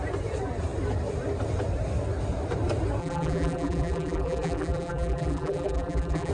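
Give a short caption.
Miniature railway train running along the track, heard from its open carriage: a steady rumble of wheels on rails.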